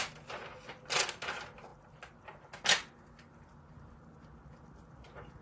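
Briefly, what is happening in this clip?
Paper backing sheet of a heat transfer crackling and rustling in a few short bursts as it is peeled slowly off a painted metal tray, with quiet handling noise between the bursts.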